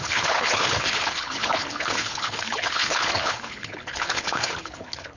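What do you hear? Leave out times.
Live fish thrashing in the water-filled hold of a wooden boat.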